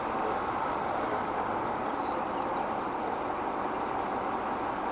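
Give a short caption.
ChME3 shunting diesel locomotive running as it moves slowly through a station, heard as a steady distant rumble.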